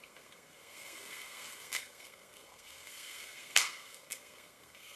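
Crab shell being snapped apart by gloved hands: a small crack about two seconds in and a sharp, louder one near four seconds, with a faint rustle of plastic gloves and bag between.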